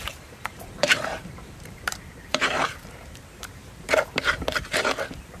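Wooden spoon scraping sticky chilli paste out of a wooden mortar and dropping it into a glass bowl, in several short scrapes with small ticks.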